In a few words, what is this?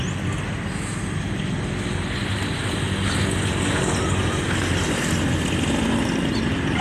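engine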